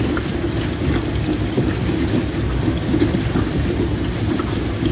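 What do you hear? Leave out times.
Steady rain falling on a wet paved walkway and puddles.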